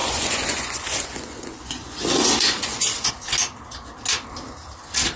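Footsteps and rustling in dry grass and pine-needle litter, with a few sharp crackles as a sheet of corrugated metal roofing is lifted off the ground near the end.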